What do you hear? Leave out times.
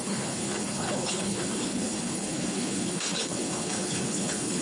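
Scattered metal clinks and knocks of steel wrenches and clamping hardware as a workpiece block is fastened down on a CNC milling machine.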